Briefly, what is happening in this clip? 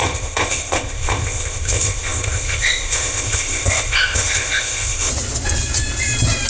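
Nursing English Cocker Spaniel puppies squeaking and whimpering.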